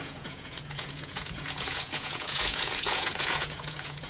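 Foil trading-card pack being crinkled and torn open, the crackling loudest about halfway through.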